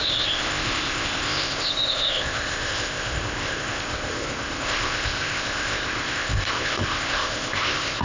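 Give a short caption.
Outdoor ambience.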